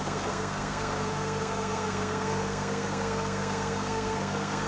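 Ditch Witch RT40 ride-on trencher's engine running steadily as it drives along the trench, heard from the operator's seat, with a steady higher whine over the engine note.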